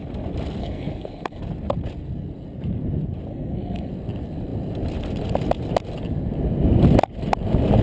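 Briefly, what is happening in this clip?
Wind buffeting a helmet-mounted camera and a downhill mountain bike's tyres and frame rattling over a rough dirt track at speed.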